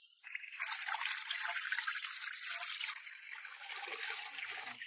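Stream water running into a large plastic bottle laid in a shallow trickle as it fills: a steady rushing splash that cuts off sharply about five seconds in.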